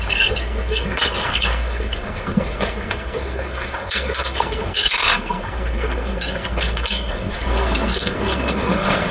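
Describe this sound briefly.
Scattered light clicks, clinks and a few sharper knocks of metal tube table legs, screws and a screwdriver being handled and fitted during assembly of a small flat-pack table.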